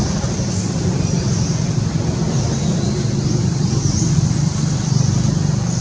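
Steady low hum of a running motor, with faint high chirps over it.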